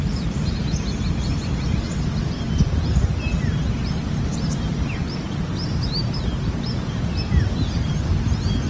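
Small birds chirping over and over, with a steady low rumble of outdoor background noise. Near the end comes a single sharp click: a golf wedge striking the ball on a full approach shot.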